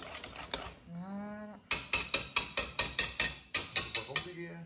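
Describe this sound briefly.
Wire balloon whisk mixing flour and egg into batter in a stainless steel bowl, scraping and stirring steadily.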